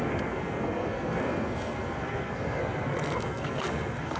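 Water sloshing and splashing at the side of a canoe as a hand-held blue catfish is let go into the river, with a few short, sharp splashes a little after three seconds in, over a steady rushing noise.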